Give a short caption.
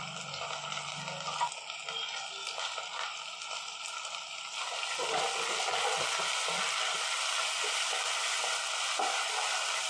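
Chopped garlic, ginger and chillies sizzling in hot ghee in a nonstick pan, sautéing toward light brown.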